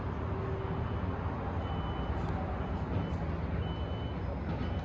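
Steady roar of road traffic below, with a construction machine's reversing alarm beeping about once a second from about one and a half seconds in.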